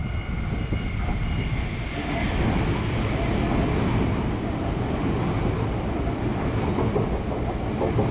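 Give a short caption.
Melbourne Metro electric suburban train running through the station platform: a high whine as it approaches.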